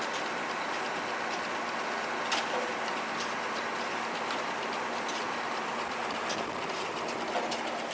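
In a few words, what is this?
tractor and baler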